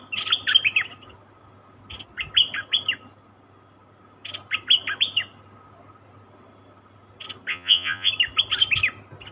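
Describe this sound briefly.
Stripe-throated bulbul singing.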